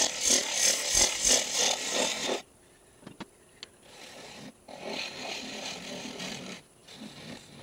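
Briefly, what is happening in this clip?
Turning tool cutting a spinning cherry-wood piece on a wood lathe, a scraping hiss of shavings coming off in passes.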